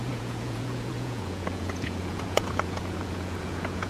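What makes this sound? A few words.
handling noise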